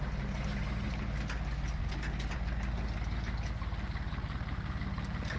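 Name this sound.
tractor engine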